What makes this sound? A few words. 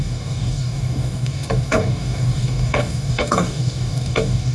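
frying pan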